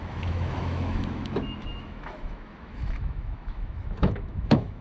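A Nissan Note being unlocked with its smart key: a small electric motor whirs for about two seconds, with a brief high beep near its end. Then the door handle is pulled and the latch gives two sharp clicks, the second louder.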